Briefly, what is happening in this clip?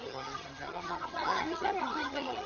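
Children chattering and calling out over one another, with adult voices among them.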